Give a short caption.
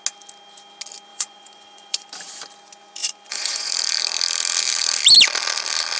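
Eggs being cracked.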